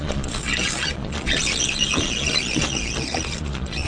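Spinning reel cranked to retrieve a lure, a faint mechanical whir with small ticks, over wind noise on the microphone.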